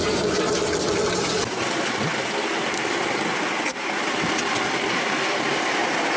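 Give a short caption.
A steady rush and patter of water with many small ticks.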